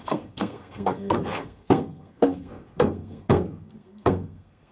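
A wooden-handled pet brush knocked repeatedly against a wooden sliding door, about eight uneven knocks roughly half a second apart.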